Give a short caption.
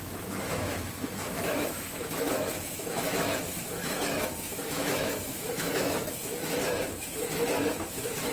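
Multihead weigher packing machine with its Z-type bucket conveyor running: a steady mechanical hum and rattle of product pouring and vibrating through the feeder pans.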